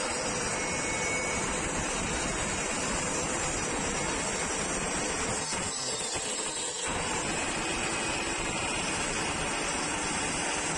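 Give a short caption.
Handheld electric circular saw running under load, its blade ripping lengthwise along a hardwood plank, with a steady high motor and blade whine.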